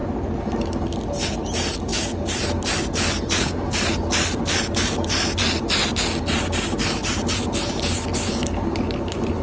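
Aerosol spray paint can sprayed in a rapid series of short hissing bursts, about three a second, starting about a second in and stopping a couple of seconds before the end.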